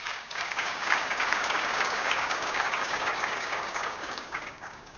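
Audience applauding. The clapping swells within the first second and fades out toward the end.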